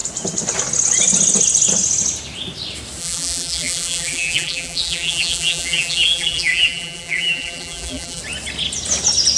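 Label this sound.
bird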